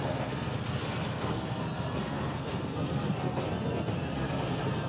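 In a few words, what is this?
freight train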